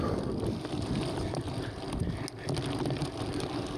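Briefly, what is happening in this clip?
Wind rushing over the microphone of a camera riding on a mountain bike, with knobby tyres rolling over a dirt trail. Frequent sharp clicks and rattles come from the bike jolting over bumps.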